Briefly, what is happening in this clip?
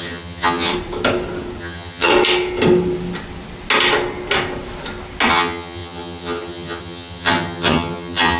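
Hand socket ratchet clicking in repeated short runs of strokes as bolts are tightened into a cast-iron bandsaw casting.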